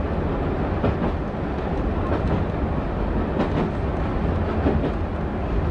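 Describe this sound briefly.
Diesel multiple unit running along a branch line, heard from inside the front cab: a steady engine and running rumble, with wheels clicking now and then over rail joints.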